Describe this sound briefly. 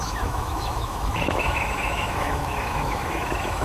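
Wetland birds calling at a lake: many short, scattered chirps over a steady low rumble.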